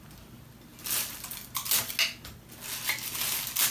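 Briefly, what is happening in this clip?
Packaging being torn and pulled off new aluminium handlebars.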